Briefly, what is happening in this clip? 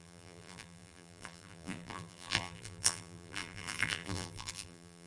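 Plastic clicks and light knocks as pineapple-shaped lids are pulled off a clear plastic popsicle mold one by one and set down: irregular small clicks.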